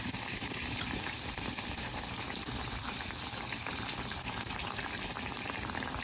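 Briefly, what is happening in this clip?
Food sizzling in hot fat in a pan: a steady crackle of many small pops.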